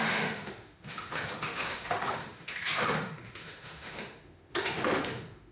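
Rummaging in a fridge's freezer compartment: frozen packages rustling and containers clattering as they are shifted around. It comes in several bursts, the loudest about two and a half seconds in.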